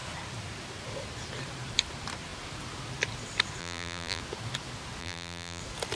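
A few separate sharp clicks and smacks of eating, then a crisp crunching bite into a fresh cucumber near the end.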